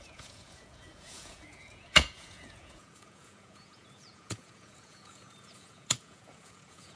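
Pickaxe chopping into the ground to dig out a bush's roots: three sharp strikes, the first and loudest about two seconds in, the others roughly two seconds apart. Faint birdsong in the background.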